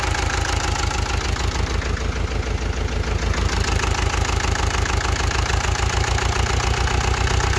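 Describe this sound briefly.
1959 Case 800 tractor's diesel engine running steadily with an even beat, newly brought back to life after a rebuild.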